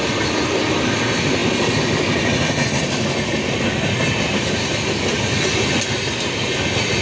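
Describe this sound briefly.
Passenger train passing close by at speed: steady rolling noise of the wheels on the rails.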